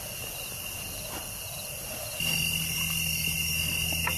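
A steady chorus of night insects, crickets trilling in high, even bands. A little past halfway it jumps louder, with a low steady hum added underneath, and a single short click comes near the end.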